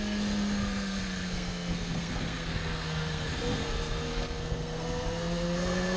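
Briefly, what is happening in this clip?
Sport motorcycle engine under way. Its pitch rises as it accelerates and falls back as the throttle eases, several times over, with a steady rush of wind noise underneath.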